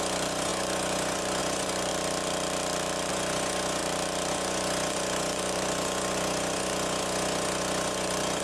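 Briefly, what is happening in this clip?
Small engine of a water pump running steadily under load.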